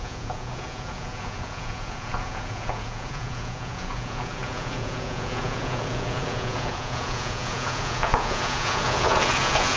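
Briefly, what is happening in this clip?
Loud steady hiss of rain and wet pavement, with a low hum underneath.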